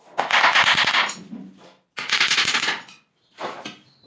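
Claw hammer tapping a small nail into a laminated particleboard panel: two runs of fast, light blows about a second each, then a few softer knocks near the end.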